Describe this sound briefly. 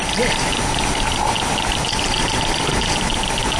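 Water lapping and trickling against a kayak hull close to the microphone.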